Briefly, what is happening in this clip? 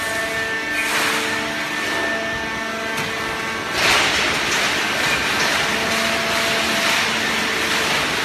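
Fully automatic horizontal hydraulic baler running: the steady hum and whine of its hydraulic power unit.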